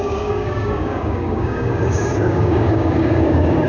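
Steady low rumble of a Haunted Mansion dark-ride vehicle moving along its track, with faint, wavering eerie tones from the ride's soundtrack above it.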